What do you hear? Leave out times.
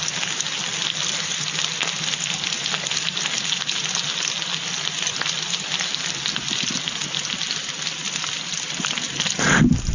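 Sliced mushrooms, asparagus and garlic sizzling in a frying pan: a steady hiss with small crackles and pops.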